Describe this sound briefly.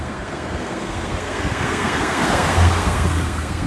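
A car passing along the street close by.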